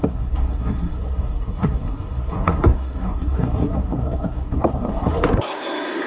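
Packaging being handled: irregular clicks and rustles over a low rumble, the sharpest click about two and a half seconds in. About five and a half seconds in it cuts abruptly to a steady hum made of several tones.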